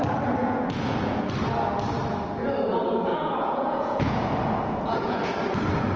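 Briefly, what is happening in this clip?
A basketball bouncing and thudding on an indoor court floor, irregular thumps throughout, with people's voices talking and calling out over them.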